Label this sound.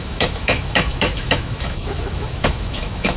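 chicken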